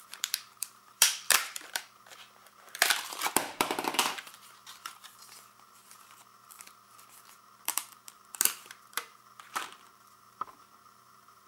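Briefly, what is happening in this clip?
Plastic blister packaging and cardboard backing crackling and snapping as the pack is worked open by hand.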